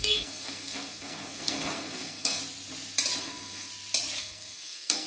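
Sliced onions frying in hot oil in a kadai, being stirred: a faint sizzle with a short scrape or knock of the stirring spoon against the pan about every second.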